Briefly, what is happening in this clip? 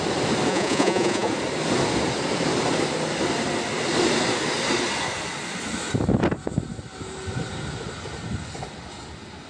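A CC206 diesel-electric locomotive and its passenger carriages pass through the station at speed.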